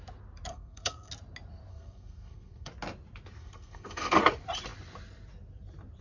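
Scattered light clicks and ticks of small metal parts being handled on a sewing machine, with a louder brief scrape about four seconds in, over a faint low hum.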